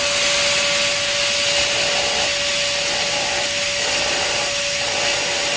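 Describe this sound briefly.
A small electric power tool running with a steady whine.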